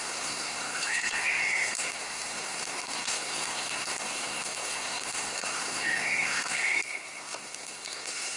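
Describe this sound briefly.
Knife whittling a green wood stick: sharp, irregular clicks of the blade biting into the wood.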